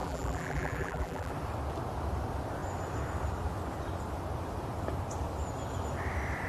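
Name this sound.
crow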